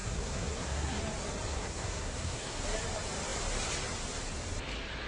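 Typhoon-force wind and driving rain, a loud, steady rush of noise battering the microphone, with faint voices now and then underneath.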